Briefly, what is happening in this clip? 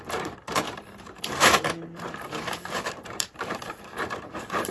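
Plastic packaging and tape crinkling and rustling as small action-figure accessories are handled and pulled free, with irregular small clicks and taps.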